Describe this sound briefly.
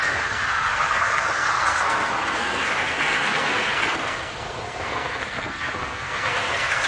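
Go-kart at racing speed, heard from an onboard camera.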